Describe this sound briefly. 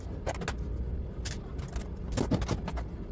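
Scattered plastic clicks, taps and knocks of an HP 250 G3 laptop being pried open, its clips released with a plastic prying tool and its keyboard lifted off, with a few louder knocks along the way.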